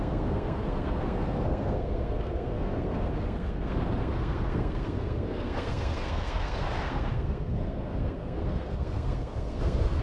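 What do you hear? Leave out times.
Wind rushing over the microphone of a camera carried by a skier running downhill, with skis hissing over packed snow.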